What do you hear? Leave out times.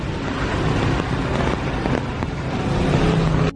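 Wet city-street ambience: a steady hiss of passing traffic on wet road, with a few light clicks.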